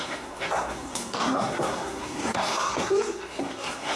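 Household sounds in a small room: brief indistinct voices, a small dog, and a few scattered knocks and clicks, one sharp click just after a second in.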